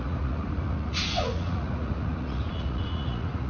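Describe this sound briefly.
City transit bus idling with a steady low engine rumble.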